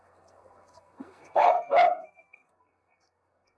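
A dog barks twice in quick succession, loud, about one and a half seconds in.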